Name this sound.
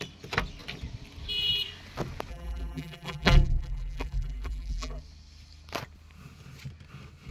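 car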